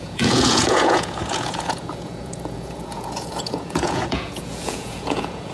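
A person eating from a bowl with a spoon: a sharp clack about half a second in, then about a second of noisy crunching, followed by a few light clicks and taps.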